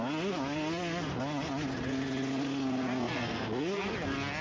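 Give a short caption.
KTM SX150 two-stroke motocross engine revving hard under racing throttle, its pitch climbing and dropping over and over with gear changes and the throttle going on and off, heard from a camera mounted on the bike.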